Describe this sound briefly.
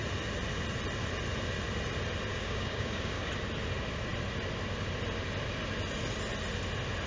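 Car air-conditioning blower fan running on its highest setting: a steady rushing whir of air through the opened-up blower and evaporator housing, set to max to draw the cleaner spray in.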